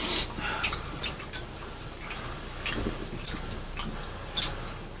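Scattered light clicks and taps of chopsticks against a hot-pot pan and a small ceramic bowl as food is picked out and eaten. A brief, louder rush of noise comes just at the start.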